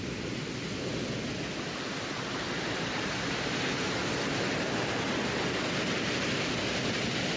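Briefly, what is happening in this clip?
Sea surf.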